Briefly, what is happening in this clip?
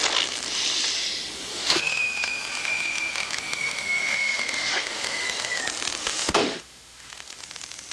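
Steady crackling and hiss with scattered clicks and pops, from an old 1960s film soundtrack.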